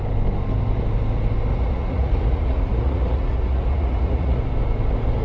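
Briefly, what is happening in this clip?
Motorcycle engine running steadily at road speed, with wind and road rush, heard from on the moving bike.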